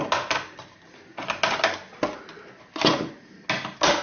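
Thin perforated sheet-steel shield of a PS4 being bent and wrenched by hand against screws that won't come out. It gives a run of irregular metallic clanks, rattles and scrapes.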